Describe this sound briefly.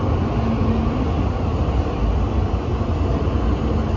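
City tram running past on its street track, heard as a steady rumbling noise over the street's background hum.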